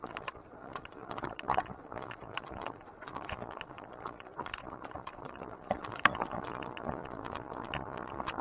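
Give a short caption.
Mountain bike ridden over a rough dirt trail: tyres rolling over dirt and stones.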